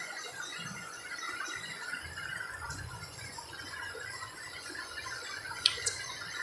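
Marker pen writing on chart paper fixed to a wall: faint, irregular squeaks and scratches of the pen strokes over quiet room tone, with a couple of short ticks near the end.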